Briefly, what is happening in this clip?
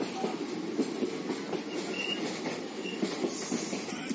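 Amaravati Express passenger train running at speed, heard from an open door of a moving coach: a steady rumble of wheels on the rails with frequent clicks from the rail joints.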